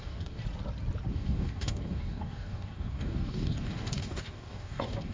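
Wind buffeting the microphone and water lapping against a small fishing boat's hull, making a steady low rumble. Three sharp knocks are spread through it.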